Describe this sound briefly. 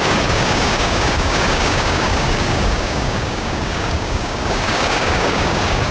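Wind buffeting the microphone over rushing surf.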